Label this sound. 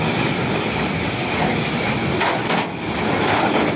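freight train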